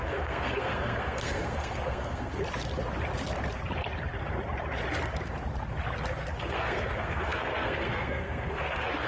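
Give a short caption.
Outdoor ambience of wind rumbling on the microphone, with lapping water.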